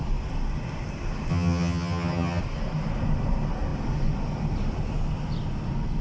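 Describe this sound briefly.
A car's engine and tyres make a steady low rumble inside the cabin while driving along a city street.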